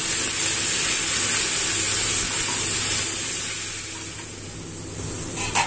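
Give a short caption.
Freshly added strips of eggplant and pointed gourd sizzling in hot oil in an iron karahi.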